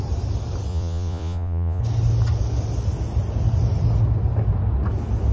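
Hissing spray in three bursts that start and cut off sharply, over a low steady hum.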